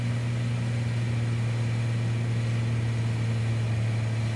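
Piper Cherokee 235's six-cylinder Lycoming O-540 engine and propeller running steadily at cruise power, set to 2200 RPM and 21.5 inches of manifold pressure.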